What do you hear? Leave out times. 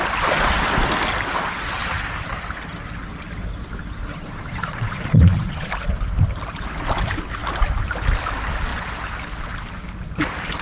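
Seawater lapping and sloshing at the water's edge.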